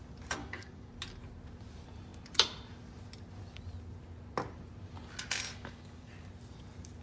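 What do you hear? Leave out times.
Scattered metallic clinks, clicks and short scrapes of hand tools and small parts against the quilting machine's aluminium carriage as the channel lock mounting plate is taken off, over a faint steady hum.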